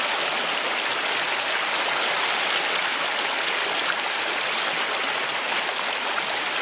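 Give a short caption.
Shallow rocky stream running over stones and small cascades.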